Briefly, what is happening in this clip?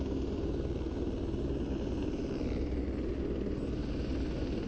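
Helicopter engine and rotor running steadily, a loud unbroken drone.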